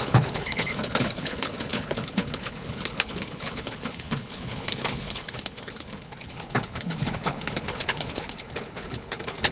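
Hail and heavy rain pelting a car's roof and windows, heard from inside the cabin: a dense, irregular patter of sharp ticks and knocks over a steady rush of rain.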